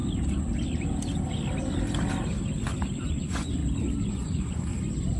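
Outdoor ambience: a steady low wind rumble on the microphone, with faint scattered bird-like chirps, a thin steady high-pitched whine and a few small clicks.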